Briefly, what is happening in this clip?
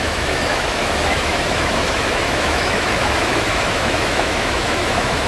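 Gentle Baltic Sea surf: small waves breaking along a shallow sandbar and washing over the shallows in a steady, even hiss.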